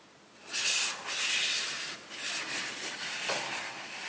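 Cardboard of a glossy iPhone box rubbing and sliding against white cotton gloves and against its own lid as it is handled and opened. A dry scraping starts about half a second in and goes on in uneven strokes.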